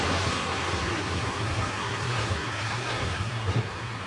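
Wort pouring from a bucket into a stainless-steel conical fermenter, a steady rush of liquid splashing and foaming inside the tank with a low rumble beneath, which oxygenates the wort for the yeast. It tails off near the end as the bucket empties.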